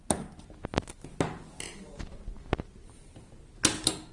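Sharp plastic clicks of a CHINT impulse relay's small auto/manual selector being pushed with a screwdriver. Near the end comes a quick run of louder clicks as a push-button switch is pressed and the impulse relay latches over to switch the lamp.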